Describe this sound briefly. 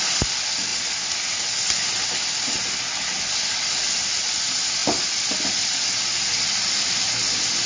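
Pointed gourd pieces frying in oil in a kadai: a steady sizzle.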